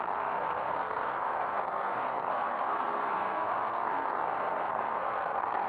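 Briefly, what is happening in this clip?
Steady rushing wind and road noise picked up by a camera on a motorcycle riding at speed, with no distinct engine note standing out.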